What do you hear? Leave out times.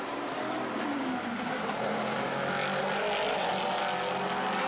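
Several endurance prototype race cars passing at racing speed.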